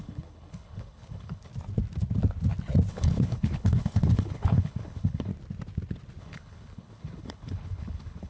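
Hoofbeats of horses galloping over a grass pasture: a rapid run of heavy thuds builds and is loudest about two and a half to four and a half seconds in as one horse gallops close past, then fades as it runs off.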